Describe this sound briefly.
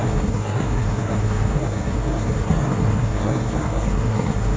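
A steady, low engine drone with a constant hum, unchanging throughout.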